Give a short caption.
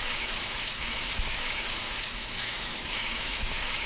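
Steady frying sizzle with a few soft pops, starting and stopping abruptly as a sound bed laid under an outro logo.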